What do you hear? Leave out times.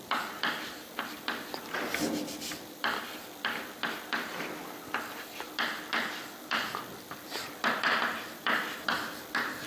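Chalk tapping against a chalkboard while writing.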